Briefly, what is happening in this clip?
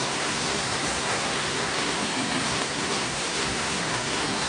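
Heavy rain pouring down onto trees and a flooded street, a loud, steady, unbroken hiss mixed with the rush of floodwater running across the road.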